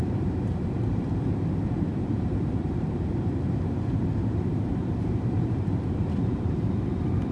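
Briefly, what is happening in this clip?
Steady low cabin roar of an Airbus A321neo climbing out after takeoff, its engines at climb power, with a faint steady whine above the roar.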